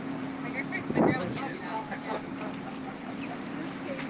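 A motorboat engine running at slow harbour speed, a steady low hum, with people talking over it and one loud voice about a second in.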